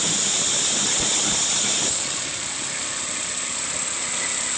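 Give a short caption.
Jigsaw cutting 6 mm steel plate.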